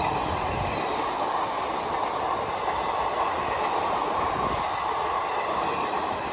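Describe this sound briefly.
A diesel-hauled passenger train passing at speed.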